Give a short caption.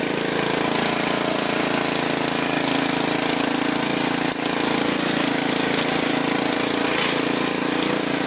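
Riding lawn mower's engine running steadily.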